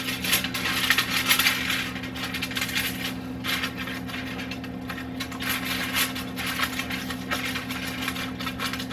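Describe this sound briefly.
Aluminium foil crinkling and crackling as the top foil is peeled slowly off a foil pan, in dense irregular crackles, over a steady low hum.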